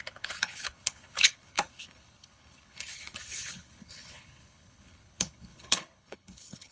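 Bone folder rubbing along folded cardstock to crisp the creases, with a few light taps and clicks of paper and tool handling.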